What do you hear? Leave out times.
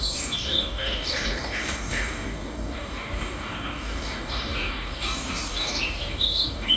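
Small birds chirping and twittering over steady outdoor background noise.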